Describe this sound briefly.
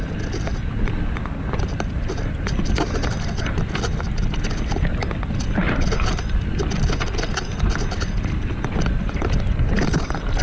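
Mountain bike rolling down a rough dirt trail: steady wind rumble on the microphone with irregular knocks and rattles as the bike bounces over ruts and stones.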